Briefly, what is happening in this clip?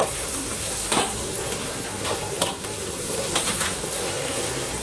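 Food sizzling as it fries in a hot pan, stirred with a metal utensil that clinks and scrapes against the pan several times.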